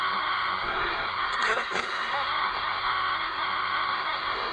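Realistic TRC-465 CB radio receiving with no signal on channel 38: a steady band hiss and static from its speaker, with a brief crackle about one and a half seconds in.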